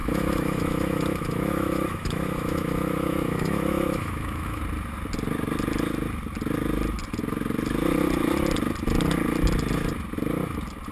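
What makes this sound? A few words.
dirt bike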